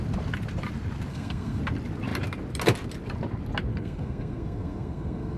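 Wind rumbling on the microphone aboard a boat at sea, with scattered light clicks and knocks. The loudest is one sharp knock about three seconds in.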